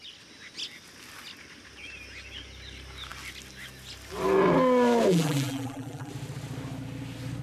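An elephant's loud call about halfway through, sliding steeply down in pitch, followed by a low, pulsing rumble.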